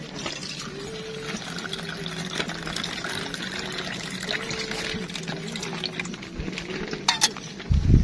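Water poured from a camping cook pot into an enamel mug, a steady stream filling the mug. A loud low rumble starts near the end.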